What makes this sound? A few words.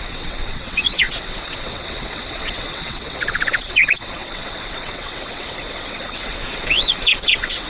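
birds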